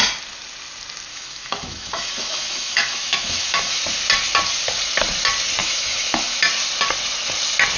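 Wooden spoon stirring chopped onions, tomato and garlic frying in oil in a metal pot. The sizzle grows louder from about one and a half seconds in, and the spoon clicks against the pot every half second or so, after a couple of louder knocks near the start.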